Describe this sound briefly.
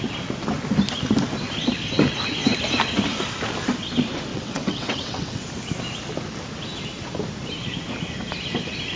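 White-tailed deer stepping through dry leaf litter and twigs on a swamp floor, making scattered crackles and rustles.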